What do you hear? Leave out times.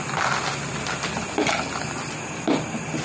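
A few light clicks and knocks of plastic being handled.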